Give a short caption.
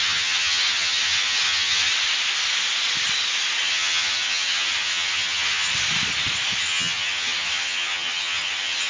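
A huge flock of thousands of small birds perched in bare trees, all calling at once in a dense, steady chatter that blends into a hiss.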